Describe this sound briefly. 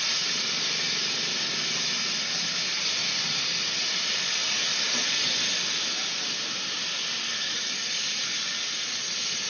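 Construction-site machinery making a loud, steady hissing noise.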